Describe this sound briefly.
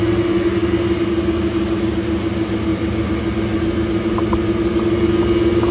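Hardinge VMC-600 machining center's spindle running at its top step of 8,000 rpm, a steady machine hum with an even pitched tone that does not change.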